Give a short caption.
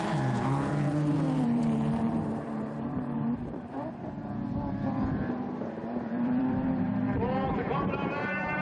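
Bilcross race car engine revving hard through corners.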